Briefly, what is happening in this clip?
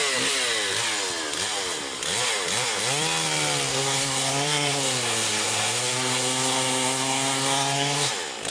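Two-stroke chainsaw at full throttle, cutting into a log with a freshly ground 15-degree chain.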